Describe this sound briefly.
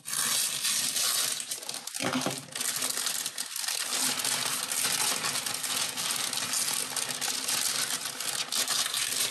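A white paper envelope being pried and torn open and its contents slid out: continuous paper crinkling and rustling, with a few short pauses.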